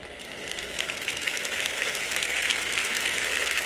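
Audience applause, many hands clapping at once, building over the first second or two and then holding steady.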